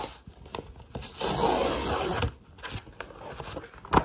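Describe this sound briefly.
Paper being handled.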